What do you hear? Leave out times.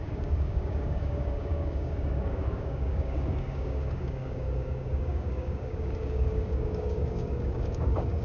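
Seibu 2000 series electric train car running: a steady low rumble of wheels on rail with scattered sharp clicks, heard from directly above the line breaker under the floor.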